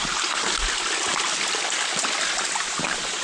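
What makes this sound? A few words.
footsteps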